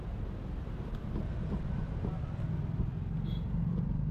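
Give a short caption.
Steady rush of floodwater pouring through a dam, with motor vehicles going by on the bridge.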